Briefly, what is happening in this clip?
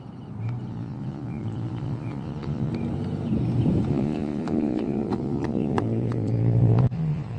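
An engine revving up.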